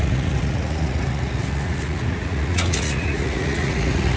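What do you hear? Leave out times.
Street traffic ambience: a steady low rumble of passing vehicles.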